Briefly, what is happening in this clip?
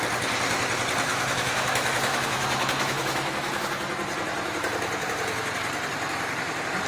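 An engine running steadily, with a few scrapes in the first part.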